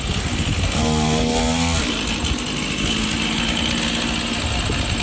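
A large Stihl chainsaw with a 36-inch bar, running. It is revved hard for about a second, starting about a second in, then drops back to a steady idle.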